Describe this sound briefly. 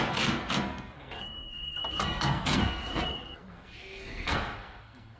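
A long ribbed steel siding panel being handled and stood up against a wall, flexing and rattling in repeated loud wobbles.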